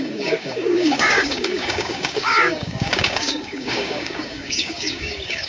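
Domestic pigeons cooing in a loft, with a couple of higher calls and a sharp click about two and a half seconds in.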